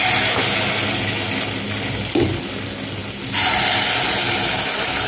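Idli-batter bonda mix dropped by the spoonful into hot oil in an aluminium kadai: the oil sizzles up at once and slowly eases, then flares again about three seconds in as another portion goes in. A single sharp tick about halfway through.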